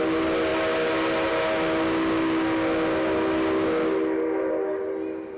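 The C57 135 steam locomotive's whistle blown once, long and loud: a low chord of several tones over a rush of hissing air. It is the opening signal of the turntable show. The hiss cuts off about four seconds in, and the tones die away a second later.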